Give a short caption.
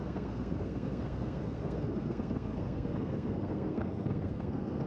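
A vehicle engine idling with a steady low hum.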